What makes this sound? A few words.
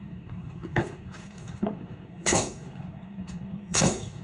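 nail gun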